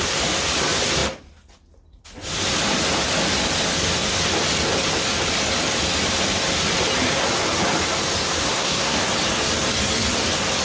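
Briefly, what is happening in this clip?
Pressure washer spraying water in a steady hiss, rinsing all-purpose cleaner off an engine bay at light pressure.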